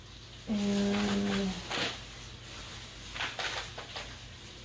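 A short hissing spritz from a hand-pump spray bottle about two seconds in, followed by a few fainter brief hisses or rustles a little later.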